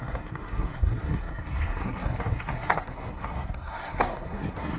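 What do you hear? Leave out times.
Mountain bike ridden fast down a dirt forest trail, heard from a camera on the rider: wind buffeting the microphone in a steady low rumble, with the bike's chain and frame rattling in scattered sharp clicks.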